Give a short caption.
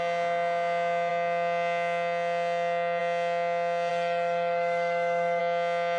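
Federal Signal SD-10A outdoor warning siren sounding a steady alert signal at full speed, a loud held chord of several tones that neither rises nor falls.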